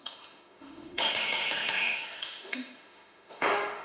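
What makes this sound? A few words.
mixing bowl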